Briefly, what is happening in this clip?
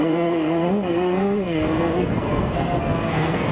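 2003 Yamaha YZ125's 125 cc two-stroke single-cylinder engine being ridden hard on a dirt track, its pitch rising and falling again and again with the throttle. Heard from close up on the bike.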